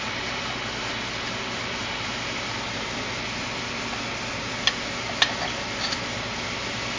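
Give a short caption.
A knife clicking sharply against a stainless steel bowl a handful of times as boiled eggs are cut in it, over a steady mechanical hum.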